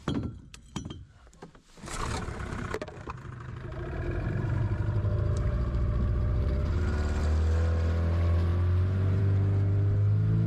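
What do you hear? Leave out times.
Knocks and clicks of gear being handled in a small open boat.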